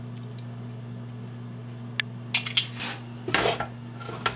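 A steady low hum, then from about halfway a few sharp metal clanks and knocks as a stainless steel stockpot is handled and shifted on a glass-top electric stove.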